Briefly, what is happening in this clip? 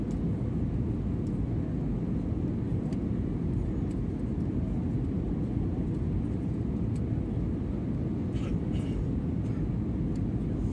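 Cabin noise of an Airbus A320-214 with CFM56-5B engines heard from a window seat: a steady low rumble of engines and airflow with no change in level.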